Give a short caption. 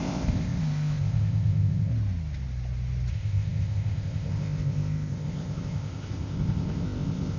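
Land Rover Discovery engine revving under load while pulling through a deep mud hole.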